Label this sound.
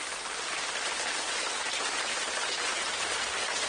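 rain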